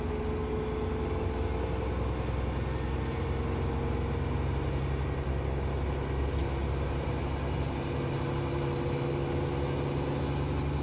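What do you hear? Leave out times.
Transbus Trident double-decker bus's diesel engine and driveline heard from inside the passenger saloon, working hard under way.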